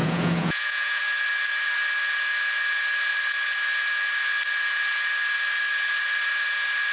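Steady high-pitched whine over hiss that cuts in abruptly about half a second in. It is the kitchen's low background hum pitched up, the sound of fast-forwarded footage of meat being cut up.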